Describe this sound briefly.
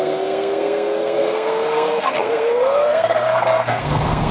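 Twin-turbo V10 supercar engines at full throttle, pitch climbing through the gears with a drop at each upshift, mixed with heavy wind rush on the camera microphone in parts. The sound changes abruptly a few times where clips are cut together.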